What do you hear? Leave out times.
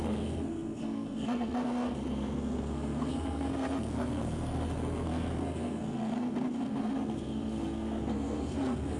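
Heavy truck's engine running loud from inside the cab as it pulls along the highway.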